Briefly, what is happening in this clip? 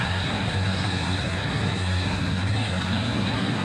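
1987 Chevrolet pickup's engine working hard under load as it drags a weight-transfer pulling sled, running steadily.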